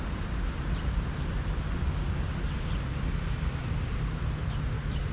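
Steady outdoor background noise with a low rumble, and a few faint short chirps scattered through it.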